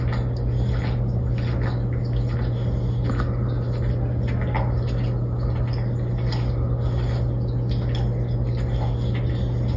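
Steady low hum of running aquarium equipment, with faint irregular ticks and water drips over it.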